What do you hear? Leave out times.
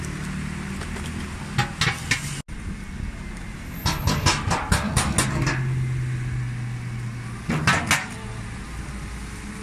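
Electric skateboard with an Avio gear drive rolling along pavement: the wheels rumble on the rough surface under a steady whine from the motor and gears, with several clusters of sharp clacks.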